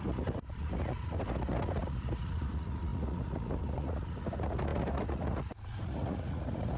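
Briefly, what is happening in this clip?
Engine of a moving two-wheeler running under heavy wind rush on the microphone.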